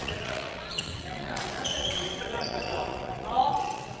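A badminton rally: rackets hitting a shuttlecock every second or so, with court shoes squeaking on the wooden floor, in a large echoing sports hall. Players' voices carry throughout, one rising sharply and loudest near the end.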